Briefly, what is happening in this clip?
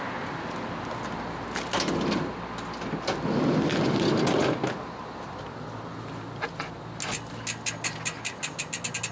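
A van's engine running steadily.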